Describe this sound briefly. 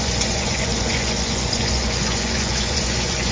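Beef and broccoli simmering in sauce in a cast iron skillet.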